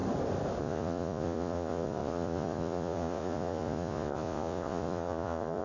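Cricket-ground crowd ambience, low and steady, with one sharp crack of bat striking ball about four seconds in; the crowd starts to swell right at the end.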